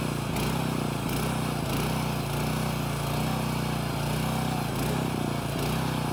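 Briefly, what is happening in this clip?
Small 9.5-horsepower engine of a mini backhoe running steadily while driving its hydraulic pump as the bucket digs a trench.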